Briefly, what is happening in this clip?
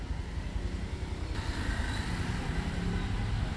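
A motor vehicle engine idling close by, a steady, pulsing low rumble.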